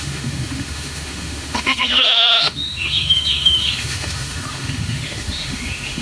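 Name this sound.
goat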